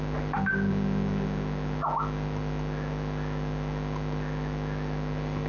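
Steady low electrical hum, like mains hum in the recording, with two brief faint sounds about one second and two seconds in.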